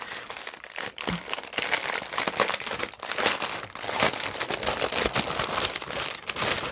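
Clear plastic packaging bag crinkling as hands pull it open and work the bags of diamond painting drills out of it. It makes a dense, continuous crackle that stops abruptly a little before the end, with a few last crinkles after.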